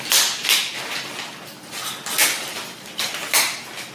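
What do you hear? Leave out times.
Metal poles and frame joints of portable folding camp chairs clicking and clacking as they are snapped together and unfolded by hand, in irregular sharp knocks with handling rustle between them.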